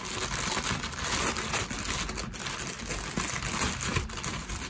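A clear plastic bag crinkling and crackling as it is handled and opened, with many small sharp crackles and a few louder crunches.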